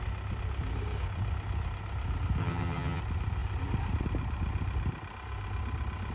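Case IH tractor's diesel engine running at low speed as the tractor creeps down a trailer's loading ramp, easing off briefly about five seconds in.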